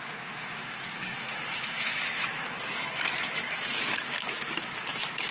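Steady low hum of a car interior, with irregular small clicks and crackles starting about one and a half seconds in as a baby handles and eats food close to the microphone.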